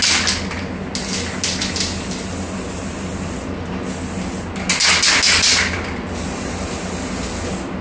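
Aerosol spray-paint can hissing in short, uneven bursts as its blue paint runs out: a short spurt just after a second in, then a stronger spurt of about a second near the middle.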